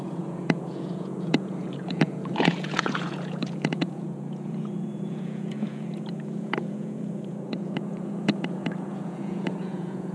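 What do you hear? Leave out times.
Scattered knocks and clicks of paddle and fishing rod being handled against a plastic fishing kayak, over a steady low hum.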